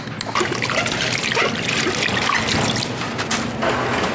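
A thin stream of liquid trickling and splashing, with many small irregular clicks and spatters.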